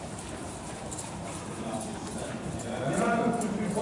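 Horse's hooves striking the sand footing of an indoor arena as it is ridden, with quieter voices in the background.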